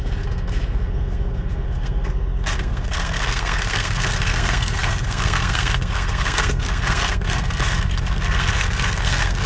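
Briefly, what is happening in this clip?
Steady low rumble of an idling semi truck's diesel engine.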